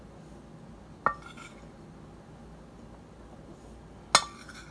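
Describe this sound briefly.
Metal spoon clinking and scraping against a dish of cornstarch: five sharp clinks with a brief ring.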